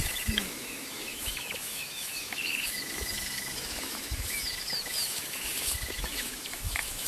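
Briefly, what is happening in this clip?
Wild birds chirping and calling in open bush, many short sweeping notes, with a thin steady high whistle that comes and goes.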